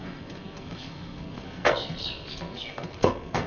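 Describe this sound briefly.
House crows calling now and then with harsh caws over a steady background noise.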